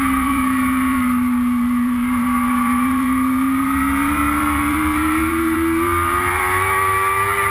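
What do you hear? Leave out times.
Yamaha YZF-R6's inline-four engine running hard on track.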